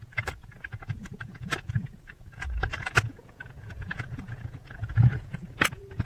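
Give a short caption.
Small plastic puzzle pieces clicking and tapping as they are pressed into place on a Ravensburger 3D puzzle ball, in many irregular sharp clicks.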